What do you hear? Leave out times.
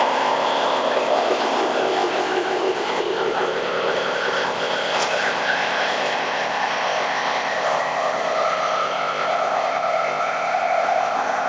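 Hanshin 5500 series train's GTO-thyristor VVVF inverter and traction motors accelerating away from a standstill.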